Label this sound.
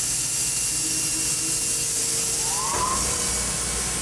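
CNC mill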